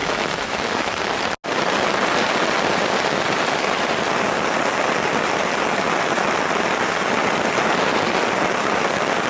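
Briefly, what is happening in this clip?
Heavy rain falling steadily on a tarp overhead.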